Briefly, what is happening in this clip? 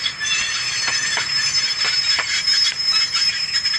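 Sound decoder in an HO-scale model caboose playing railroad clatter through its small speaker: irregular clicks and rattling over a thin steady high whine, turned up to about half volume.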